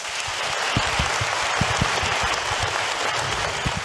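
Audience applauding steadily, building up over the first half second, with a few scattered low thumps.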